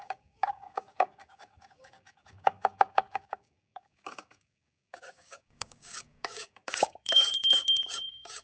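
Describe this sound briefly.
Kitchen knife chopping garlic cloves on a wooden cutting board: runs of quick knife strikes on the wood, each a short ringing knock.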